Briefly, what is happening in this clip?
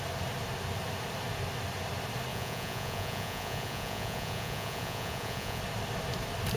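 Cabin noise of a car driving slowly over rutted, packed snow: a steady rumble of engine and tyres.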